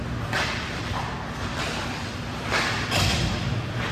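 Ice hockey play: skate blades scraping on the ice a few times, with a thud about three seconds in.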